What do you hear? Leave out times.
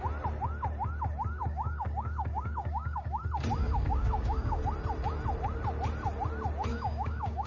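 Emergency siren on a fast yelp.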